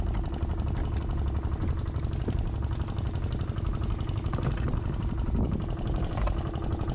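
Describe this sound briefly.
A motor running steadily, a low rumble with a constant hum.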